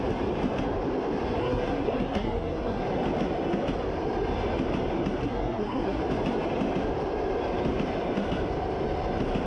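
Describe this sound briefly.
EP1M electric locomotive and express passenger train approaching and passing at speed.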